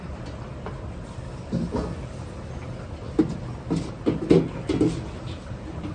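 Chicken and potato pieces deep-frying in a wok of hot oil: steady sizzling and bubbling over a low background rumble, with a few short knocks between about one and a half and four and a half seconds in.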